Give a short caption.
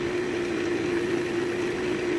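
Wood lathe running at a steady speed with an even motor hum while friction polish is rubbed onto the spinning cherry vase with a paper towel.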